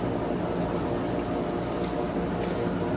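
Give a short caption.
Coal forge blower running steadily, forcing air through the fire to bring the weld up to heat: a steady hum over a rush of air. Extra air is needed because a big clinker sits at the bottom of the fire.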